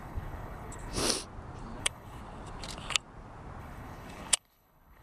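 A DSLR's shutter clicks three times, roughly a second apart, over a steady outdoor noise bed, with a short breathy rush about a second in. After the third click the background cuts out abruptly to near silence and then slowly comes back.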